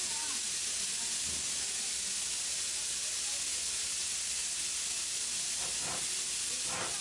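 Steady hiss of steam escaping from Norfolk and Western J-class steam locomotive 611.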